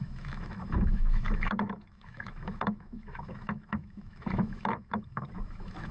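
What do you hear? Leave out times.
Sea kayak paddle blades splashing into choppy water in irregular strokes.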